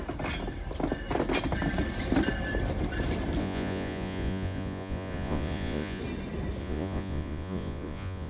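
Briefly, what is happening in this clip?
Short freight train with a diesel locomotive and empty gondola cars passing close by.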